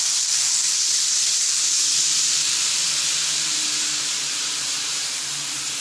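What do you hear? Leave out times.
N gauge model trains running on track.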